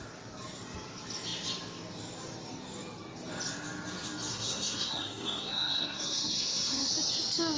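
Small birds chirping and calling, with a short rising whistle a little after halfway and a dense high-pitched trill near the end.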